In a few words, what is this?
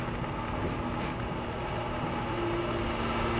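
truck engine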